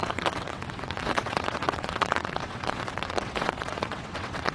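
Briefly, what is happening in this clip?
Raindrops falling on an umbrella: a dense, continuous rattling of drop impacts.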